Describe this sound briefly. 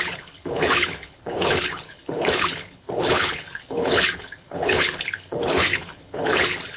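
Mueller Energy 8 kg top-load washing machine agitating a load of whites in its first rinse.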